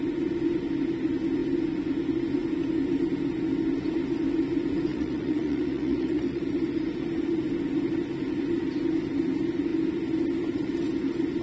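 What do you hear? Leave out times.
Steady cabin rumble of a Boeing 787-8 rolling along the ground after landing, with its engines and wheels droning evenly.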